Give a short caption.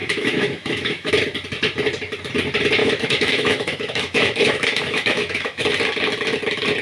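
Corn kernels popping in the kettle of a 12-volt popcorn machine.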